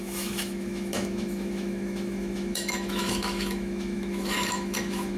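Stainless steel half-cup measuring cup scooping flour from a metal canister, with several light clinks and scrapes of metal on metal. A steady low hum runs underneath.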